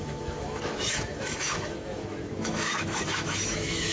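Metal spatula scraping across a flat steel griddle in short rasping strokes, once about a second in and then several in quick succession near the end, as an egg-topped flatbread is loosened and flipped.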